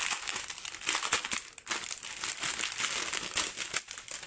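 Plastic packaging of diamond painting drills crinkling and crackling as it is handled and pulled at in an effort to open it, dying down near the end.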